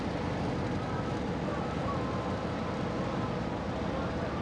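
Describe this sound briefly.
Passenger ship's engine running steadily under way: a constant low rumble with no breaks.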